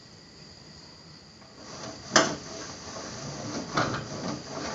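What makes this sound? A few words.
stovetop wiping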